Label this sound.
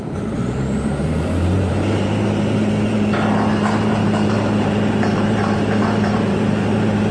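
rig engine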